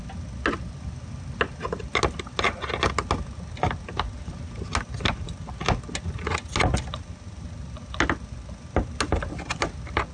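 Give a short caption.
A screwdriver clicking, tapping and scraping against a car's metal grille-mounting bracket and plastic trim while a grille screw is worked in at an awkward angle. It makes irregular sharp ticks throughout.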